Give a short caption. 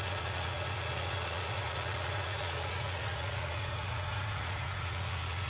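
Fiat Palio Weekend's 16-valve petrol engine idling steadily with the bonnet open, a constant low hum.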